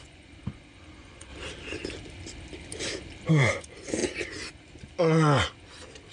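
A man eating a spoonful of chili that is too hot: quiet mouth and spoon sounds, then two loud wordless vocal cries with a falling pitch, about three and five seconds in, the second longer, as the hot chili burns his tongue.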